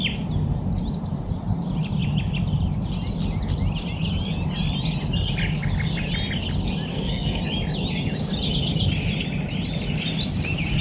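Small birds chirping and singing, many short overlapping calls and trills, over a steady low background rumble.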